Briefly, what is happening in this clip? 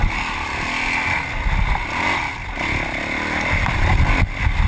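Yamaha WR450F dirt bike's single-cylinder four-stroke engine revving up and dropping back again and again as it is ridden hard off-road, with a few sharp knocks from the bike over rough ground.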